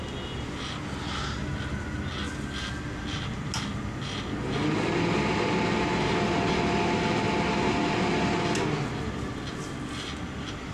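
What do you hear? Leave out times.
Steady background hum.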